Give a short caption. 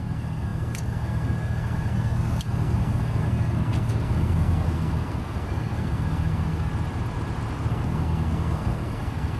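Pickup truck engine running at idle.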